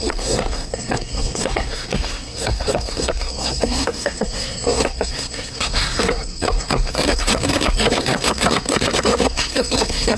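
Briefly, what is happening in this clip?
Kitchen knife chopping vegetables on a wooden cutting board.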